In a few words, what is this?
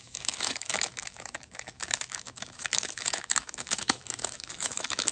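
plastic bag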